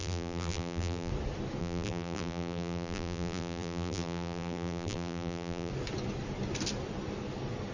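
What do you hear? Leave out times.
Steady machine hum, with scattered small metallic clicks and clinks as a dissolved-oxygen probe's cable connector is handled and fitted onto the probe on a bioreactor vessel.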